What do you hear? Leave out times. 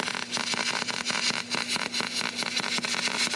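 MIG arc welding: a steady, dense crackle and sizzle of the welding arc as a weld bead is laid on a steel plate, over a low steady hum.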